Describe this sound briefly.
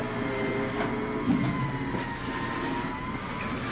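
Electric potter's wheel motor running with a steady hum whose pitch wavers and sags a little as the clay is worked, with a few sharp knocks.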